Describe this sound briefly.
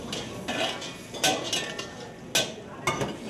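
A metal ladle stirring palak paneer gravy in a large metal kadai, knocking and scraping against the pan in a series of sharp clinks, over a steady hiss.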